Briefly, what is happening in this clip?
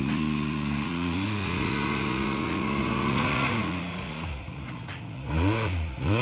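Can-Am Maverick X3 XRC side-by-side, its turbocharged three-cylinder Rotax engine pulling steadily under load up a sand slope, the pitch rising a little.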